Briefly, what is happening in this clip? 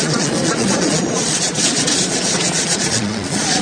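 A wooden straight-edge scraping back and forth over wet cement mortar, screeding it level, in repeated rough rubbing strokes.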